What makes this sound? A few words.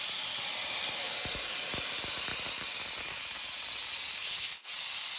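laser cutter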